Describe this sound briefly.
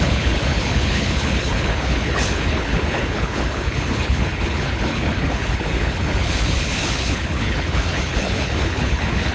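Freight train rolling past: a steady rumble of the cars on the rails.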